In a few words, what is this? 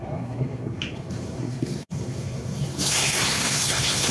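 pouring liquid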